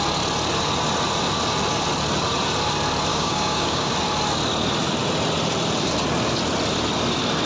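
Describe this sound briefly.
Rice combine harvester built on a John Deere 5405 tractor, its diesel engine and harvesting machinery running steadily under load while cutting paddy.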